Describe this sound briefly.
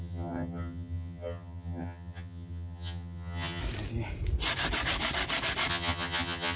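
Hand saw cutting through a bougainvillea branch in several spells of quick back-and-forth strokes, with short pauses between spells.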